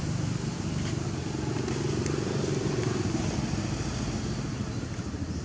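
A motor vehicle engine running, a steady low rumble whose pitch rises and falls slightly around the middle.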